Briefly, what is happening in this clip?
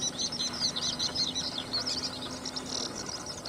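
Continuous dense, high-pitched chirping of small wild creatures in open grassland, with a faint low hum that comes and goes.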